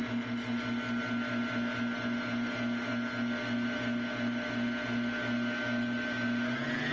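Countertop blender motor running steadily with a low pulsing hum, grinding a dry mix of fruit and salt into powder; its pitch rises about six and a half seconds in.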